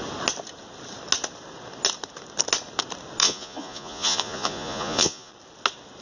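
Sharp chopping strikes of a blade against the thin wooden stem of a sapling, about nine irregular blows roughly a second apart, cutting it at its base.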